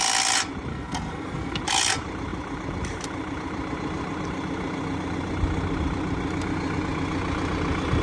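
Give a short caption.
Cordless impact wrench hammering on the lug nuts of a centre-pivot irrigator wheel.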